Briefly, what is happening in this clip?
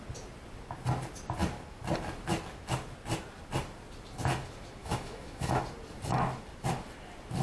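Kitchen knife chopping vegetables on a cutting board.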